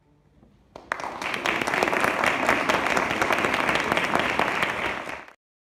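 Audience applauding after a performance, a dense, steady clapping that starts about half a second in and cuts off abruptly near the end.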